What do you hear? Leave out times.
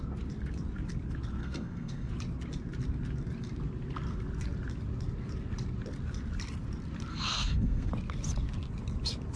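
Water sloshing and gurgling against a kayak's hull over a steady low rumble.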